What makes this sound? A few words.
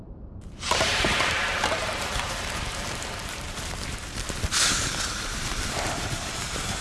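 crackling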